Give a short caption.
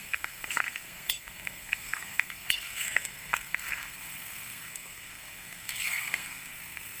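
Gathia (gram-flour noodle strands) deep-frying in a kadhai of hot oil, sizzling steadily. Frequent sharp clicks and a few scrapes come from a perforated metal ladle (jhara) stirring and turning them over in the oil.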